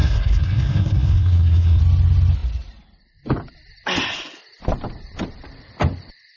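Car engine and road noise running steadily, cut off about two and a half seconds in as the car stops. Then a handful of sharp clicks and knocks, over a steady high chirring of crickets.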